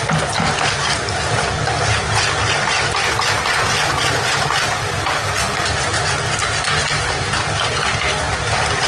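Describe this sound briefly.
Stainless steel wire whisk beating thick batter in a plastic bowl: fast, irregular ticking and scraping of the wires against the bowl.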